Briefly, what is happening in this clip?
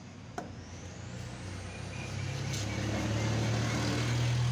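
Large knife chopping king fish into steaks on a wooden cutting block: scattered sharp knocks.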